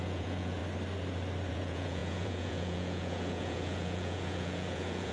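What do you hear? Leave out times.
Loram rail grinder train running past: a steady low engine drone under the broad hiss of its grinding stones working the rail. It grows steadily louder as the machine approaches.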